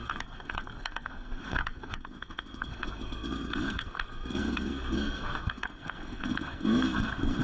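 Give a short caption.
Dirt bike engine running on and off the throttle on a rough trail, under a constant clatter of sharp clacks and rattles from the bike jolting over the bumps.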